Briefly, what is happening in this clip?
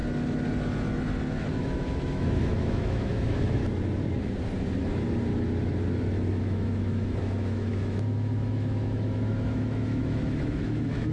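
Mercury Verado V12 600 outboard running at high speed on a tritoon, a steady engine note over the rush of spray and wind.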